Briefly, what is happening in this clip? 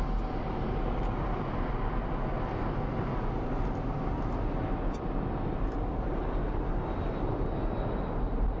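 Airbus A319 jet on final approach and landing: a loud, steady rush of engine noise over a low rumble.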